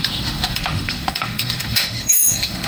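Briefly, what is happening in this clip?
Spanner and bolts clicking and clinking as a motorcycle rear brake master cylinder is unbolted and worked free of its mounting bracket.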